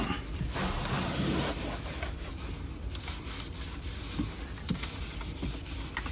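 Microfibre cloth rubbing over the plastic top of a car dashboard for about the first two seconds, then a quiet stretch with a few faint clicks.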